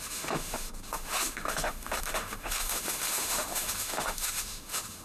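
Clear plastic shrink wrap being torn and pulled off a sealed hobby box of baseball cards, crinkling and crackling in short irregular bursts.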